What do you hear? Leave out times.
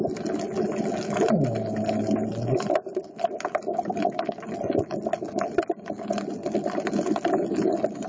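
Underwater sound picked up by a phone's microphone while snorkeling over a reef: a steady low drone with a dense crackle of clicks throughout.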